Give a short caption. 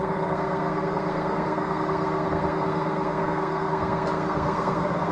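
ČD class 842 diesel railcar's engine running steadily.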